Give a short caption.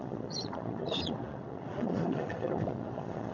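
Open-air ambience aboard a fishing boat: a steady wash of wind and water noise, with wind on the microphone.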